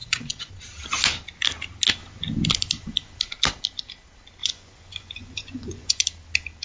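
Plastic Lego bricks clicking as they are handled and pressed together: several sharp clicks in the first half, the loudest about three and a half seconds in, then lighter scattered ticks.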